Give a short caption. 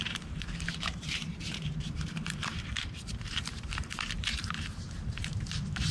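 Two plastic flip phones handled against the dry bark of a fallen log as they are wedged in place.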